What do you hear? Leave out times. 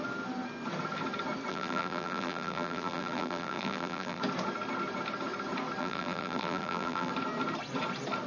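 RepRap 3D printer's stepper motors running, first with a steady whine.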